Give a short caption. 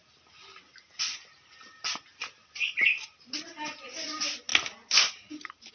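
Low, indistinct voices in the background, with frequent short clicks and taps and a few brief high squeaks.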